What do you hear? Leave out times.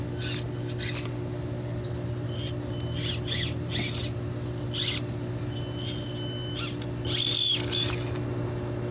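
Axial SCX24 1/24-scale RC crawler climbing over rocks and logs: its small electric motor, gears and steering servo whine in short bursts, with many light clicks and scrapes from its tyres and chassis on stone, over a steady low hum.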